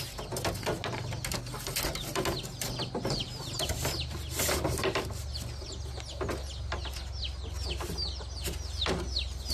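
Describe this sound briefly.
Chickens clucking.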